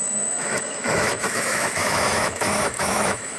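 Drill press running with a number 4 twist drill boring into a metal part held in a drill press vise. A steady high whine sits over a rough cutting noise that surges several times as the bit is fed.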